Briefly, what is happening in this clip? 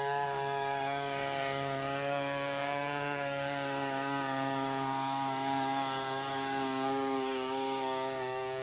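The 52cc two-stroke chainsaw engine (GL5200M) of a large radio-controlled model plane runs steadily in flight, a continuous buzz.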